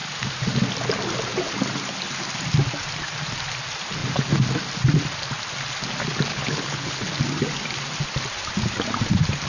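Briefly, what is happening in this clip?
Flowing water with irregular low gurgles and splashes over a steady rush.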